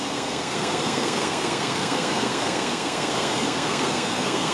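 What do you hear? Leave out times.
River whitewater pouring over a dam spillway and down rocky falls and rapids: a steady, dense rush of water that shifts slightly in tone a few times.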